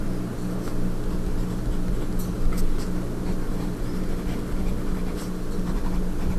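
TWSBI Diamond 580 AL fountain pen with a medium nib writing words on paper: a soft scratch of the nib across the page, with a few short clicks. A steady low hum runs underneath.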